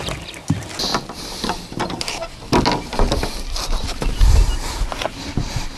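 A landing net with a fish in it being set down and handled on a wooden jetty deck: scattered knocks and clicks on the boards with rustling, the loudest knock a little under three seconds in, and low thuds of handling noise on a chest-mounted camera around the middle.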